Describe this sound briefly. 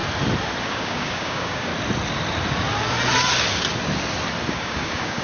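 Road traffic: a steady hum of cars driving past.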